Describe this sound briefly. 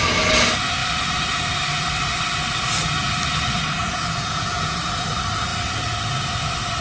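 Steady hiss with a faint steady whine from a 7.5-inch gauge live steam locomotive being fired up. The sound changes abruptly several times.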